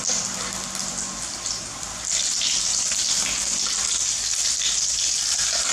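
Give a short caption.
Grated potato patties frying in shallow oil in a nonstick pan.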